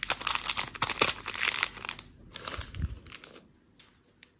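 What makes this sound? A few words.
foil wrapper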